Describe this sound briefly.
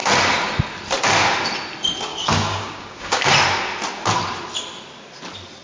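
A squash rally.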